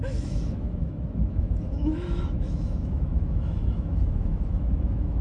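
Steady low rumble of a car driving, heard from inside the cabin, with a couple of short hissing rushes, one near the start and one about one and a half seconds in.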